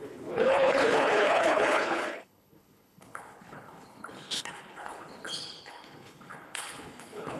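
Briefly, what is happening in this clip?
Celluloid-type table tennis ball being hit by rackets and bouncing on the table during rallies, a string of sharp clicks.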